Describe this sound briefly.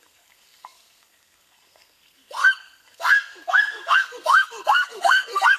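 Water splashing and sloshing as people wade through a shallow river.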